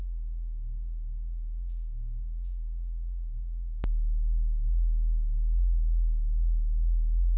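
A 31.5 Hz sine test tone played through a pair of Earthquake MiniME DSP P15 15-inch subwoofers, heard as a steady deep hum. About three and a half seconds in there is a click and the level steps up, and near the end another click where it drops back, as playback switches between the two subwoofers together and a single one.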